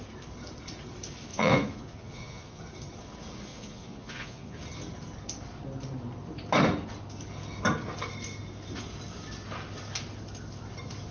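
Metal spoon knocking against a steel pot as vermicelli is stirred while it roasts in ghee: two sharp clanks about five seconds apart, among lighter knocks and clicks.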